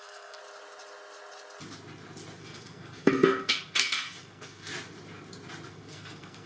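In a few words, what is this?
metal clinks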